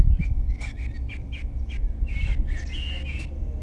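Birds chirping outside over the low, steady rumble of a Volvo B10BLE bus's diesel engine idling while the bus stands still.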